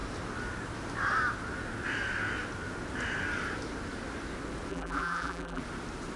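Crows cawing: five separate calls spread over several seconds, over a steady low background rumble.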